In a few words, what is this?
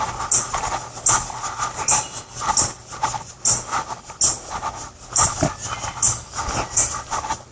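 footsteps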